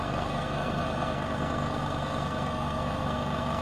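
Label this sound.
scroll saw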